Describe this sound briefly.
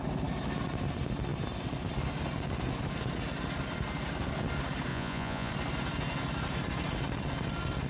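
Homemade bandsaw mill running steadily while its blade rips through old teak planks.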